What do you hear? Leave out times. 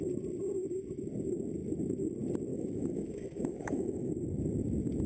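Mountain bike rattling down a dirt forest trail, heard from a helmet-mounted camera: a dense, steady low rumble of tyres and frame over the ground.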